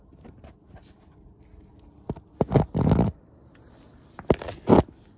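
Rough scraping and rustling against a stone wall and leaves as a climber grips the stonework with the phone brushing it, in two loud bursts: one about two seconds in and another about a second later.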